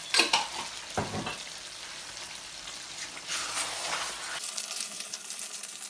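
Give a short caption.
Chicken in tomato masala and oil sizzling in a karahi over a high gas flame while it is stirred with a wooden spatula.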